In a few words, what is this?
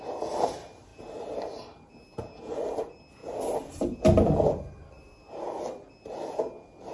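hairbrush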